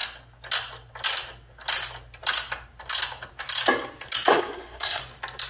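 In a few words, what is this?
ratchet wrench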